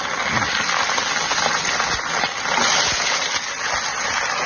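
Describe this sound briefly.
Hot oil sizzling in a wok around a breaded pork cutlet as it deep-fries.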